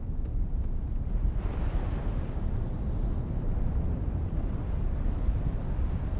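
Wind buffeting the microphone with a low rumble, over ocean surf washing onto the shore. A brighter hiss of breaking surf swells in about one and a half seconds in.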